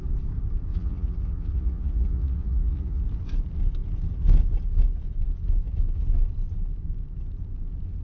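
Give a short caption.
Car interior while driving: steady low engine and road rumble, with a few brief knocks scattered through it.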